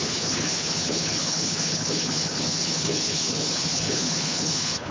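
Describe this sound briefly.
Lely Astronaut milking robot rinsing its teat-cleaning brushes: a steady, high hiss of water spraying from the nozzle over a steady low machine hum.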